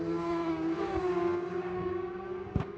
Leicester, UK - british superbikes 2002 ... supersport 600s ...
british superbikes 2002 ... supersports 600s practice ... mallory park ... one point stereo mic to minidisk ... date correct ... time not ...